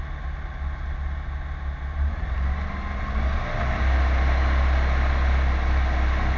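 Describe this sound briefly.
Rotax 912 flat-four engine of a PS-28 Cruiser light aircraft running steadily.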